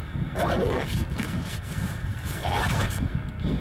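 Zipper on a Lowepro Whistler BP 450 AW camera backpack being drawn along a compartment, in two short rasping pulls, one under a second in and one near the end.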